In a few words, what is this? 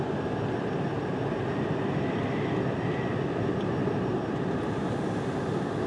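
wind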